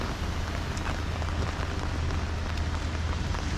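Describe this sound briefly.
Heavy rain pouring steadily.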